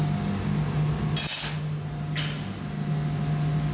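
Steady low hum of a running sheet-metal laser cutting machine. Two short metallic clatters come about one and a half seconds in and again just under a second later.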